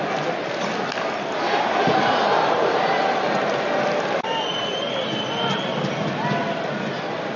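Ballpark crowd murmuring, with one sharp crack of a bat meeting a slider about a second in: the ball is hit hard into the ground and goes foul.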